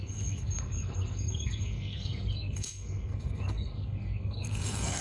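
A single sharp click about two and a half seconds in as the blade of a Cold Steel Raja 3 folding knife is swung open and locks. Newspaper rustles near the end as the edge is set against it, with faint bird chirps in the background.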